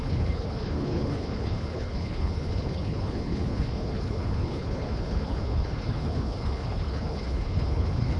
Ascolto il tuo cuore, città, I listen to your heart, city. Several chapters **SCROLL DOWN FOR ALL RECORDINGS** - Evening, first day of students college re-opening in the time of COVID19 Soundscape
"Evening, first day of students college re-opening in the time of COVID19" Soundscape
Chapter CXXII of Ascolto il tuo cuore, città. I listen to your heart, city
Tuesday, September 1st, 2020, five months and twenty-one days after the first soundwalk (March 10th) during the night of closure by the law of all the public places due to the epidemic of COVID19.
Start at 10:36 p.m. end at 11:29 p.m. duration of recording 52’51”
The student's college (Collegio Universitario Renato Einaudi) opens on this day after summer vacation.